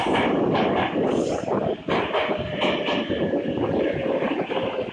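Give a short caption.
Osaka Metro 66 series subway train departing and gathering speed.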